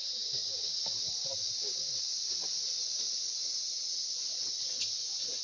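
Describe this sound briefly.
Steady high-pitched drone of forest insects, unbroken throughout, with a few faint clicks and rustles underneath.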